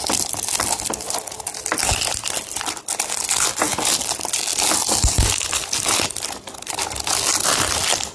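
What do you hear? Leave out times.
Clear cellophane shrink-wrap being torn and crinkled off a small cardboard toy-car box.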